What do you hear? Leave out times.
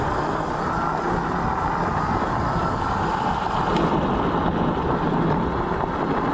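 Scooter being ridden, its motor running steadily under road noise, with small rises and falls in level.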